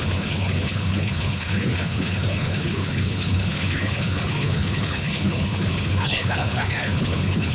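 Kurigram Express passenger train running at speed, heard from aboard: a steady rushing running noise with a low hum underneath.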